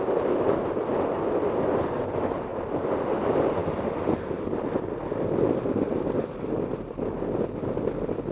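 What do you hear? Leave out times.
Steady rushing road and wind noise from a car driving, with gusting wind on the microphone.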